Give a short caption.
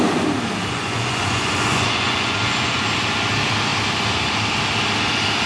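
Diesel engines of emergency rescue trucks idling at close range: a steady engine rumble with a steady hum.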